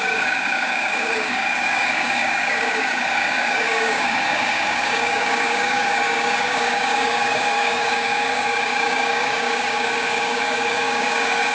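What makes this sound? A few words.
bandsaw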